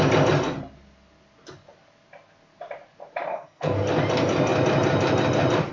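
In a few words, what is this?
sewing machine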